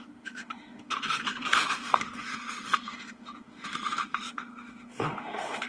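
Handling noises from fitting a clock movement into a small wooden cuckoo-style clock case: irregular scraping and rubbing with a few small clicks, over a faint steady hum.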